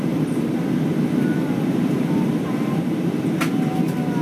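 Steady engine and airflow roar inside the passenger cabin of an Airbus A319 airliner climbing after take-off, with a single brief click about three and a half seconds in.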